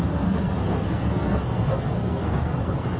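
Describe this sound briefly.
Postojna Cave's open-carriage underground train running through a rock tunnel, heard from a seat aboard: a steady low rumble of wheels on rails and running gear.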